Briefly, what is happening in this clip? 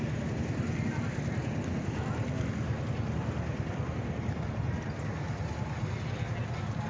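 Steady roadside street noise: a continuous low rumble of road traffic, with faint voices in the background.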